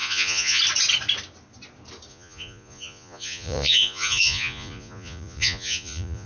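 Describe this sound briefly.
Fischer's lovebirds chirping: short, sharp, high-pitched calls that come in scattered clusters, over a low steady hum.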